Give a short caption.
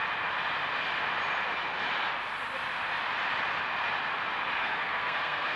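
Express steam locomotive 18 201 running at speed with its train: a loud, steady rushing noise, with no separate exhaust beats.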